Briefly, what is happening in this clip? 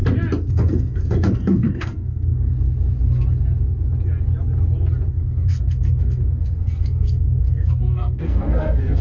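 A charter boat's engine running steadily under deck activity.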